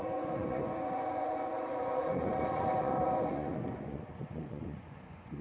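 Union Pacific diesel locomotive's air horn sounding one long chord of several notes for about four seconds, then breaking off, leaving the rumble of the approaching train. It is blowing for a grade crossing.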